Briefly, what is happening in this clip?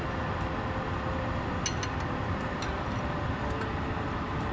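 Steady whooshing hum of a kitchen blower fan running.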